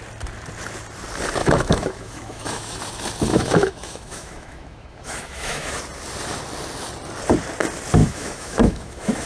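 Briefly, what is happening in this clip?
Plastic bags and loose rubbish crinkling and rustling as gloved hands rummage through a plastic wheelie bin.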